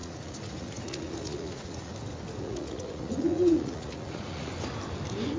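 A pigeon cooing faintly, three low coos about two seconds apart, the middle one the loudest.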